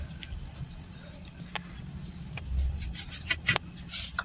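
A knife cutting through a set slab of crumbly coconut barfi on a steel plate: faint scraping, with a few sharp clicks of the blade against the metal, most of them in the second half.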